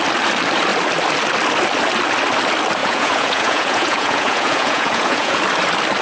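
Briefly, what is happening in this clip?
Forest stream water rushing and splashing over rocks and small cascades, a steady rush.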